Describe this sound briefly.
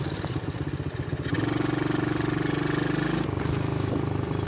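Small Barton quad's engine running under way, its pitch repeatedly climbing and falling as the throttle is opened and eased off.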